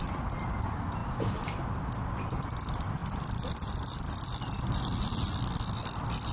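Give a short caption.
Fishing reel clicking and whirring in rapid runs while a hooked carp is played on the rod. There are three spells.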